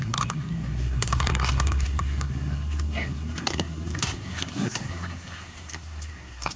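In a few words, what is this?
raccoon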